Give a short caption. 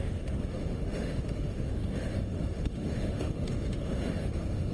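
Wind buffeting the microphone of a camera on a moving cyclocross bike, a steady low rumble.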